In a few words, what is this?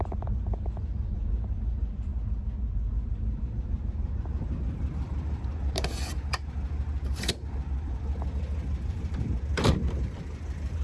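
van engine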